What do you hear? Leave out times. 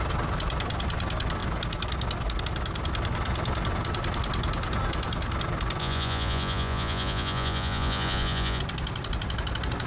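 Someca SOM 40 tractor engine running steadily with an even knocking beat, turning the belt that drives a threshing machine.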